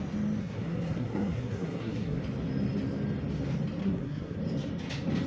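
Cabin noise of a ZiU-682KR trolleybus under way: the electric traction drive's steady hum over road and body noise, with a few short clicks and rattles about four and a half seconds in.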